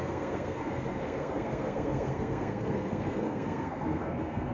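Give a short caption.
Automatic car wash working over the car, heard from inside the cabin: water spraying and machinery running as a steady rushing noise.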